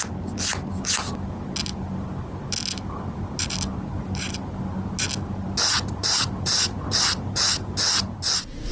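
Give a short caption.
A hand tool working small plastic model parts.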